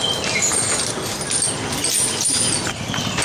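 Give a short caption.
Iron chains on an elephant clinking and jangling irregularly as it moves.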